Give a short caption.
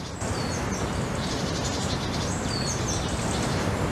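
Birds calling outdoors.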